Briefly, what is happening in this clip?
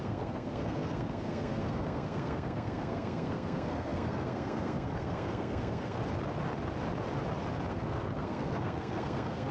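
Ocean surf breaking steadily on a beach, with wind buffeting the microphone.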